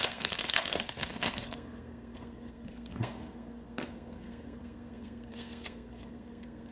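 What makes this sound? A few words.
foil wrapper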